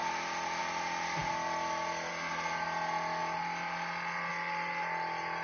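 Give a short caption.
Workshop machinery running steadily: a droning hum with a high hiss over it, its pitch shifting slightly a few times.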